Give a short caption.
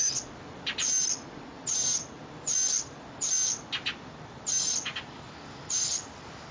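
Northern mockingbird fledgling giving its begging call over and over.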